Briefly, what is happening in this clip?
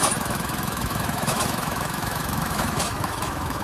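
Small motorcycle's engine running as the bike is ridden along a dirt road, its note rising and falling with the throttle.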